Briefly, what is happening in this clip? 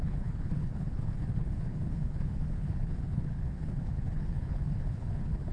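Ultralight trike's engine and propeller running in steady flight: an even, rough, low drone mixed with rushing air, unchanging throughout.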